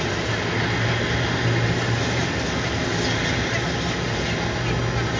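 Steady jet aircraft noise: an even rushing hiss over a low, constant hum.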